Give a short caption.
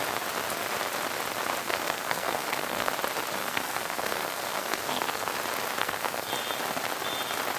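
Steady rain falling on a flooded, muddy lane: an even, unbroken hiss of rain on ground and running water, with no let-up.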